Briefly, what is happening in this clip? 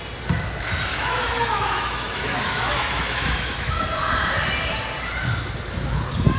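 Basketball being dribbled on a hardwood gym court amid indistinct voices.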